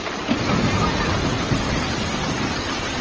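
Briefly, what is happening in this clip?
Stormy wind and rushing water: a steady hiss with low rumbling surges that come and go.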